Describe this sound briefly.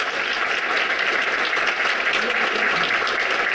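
Audience applauding.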